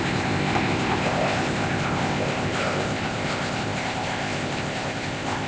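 Sawmill machinery running steadily with no log being cut.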